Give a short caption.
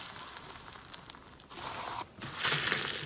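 Hands squeezing and pressing slime.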